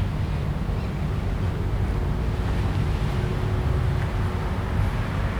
Hsiao Liouciou Island - Birds and waves
Sound of the waves, Birds singing, Tourists
Zoom H2n MS +XY
Liuqiu Township, Pingtung County, Taiwan, 1 November 2014, 10:41